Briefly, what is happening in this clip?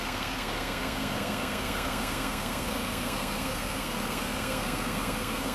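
2004 Buick LeSabre's 3.8-litre 3800 Series II V6 idling steadily.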